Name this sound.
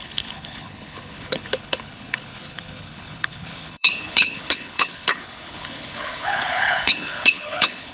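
cleaver chopping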